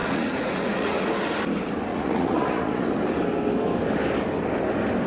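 A helicopter with a ducted (fenestron) tail rotor flying low and close, its rotor and turbine making a steady, loud rushing noise that turns abruptly duller about one and a half seconds in.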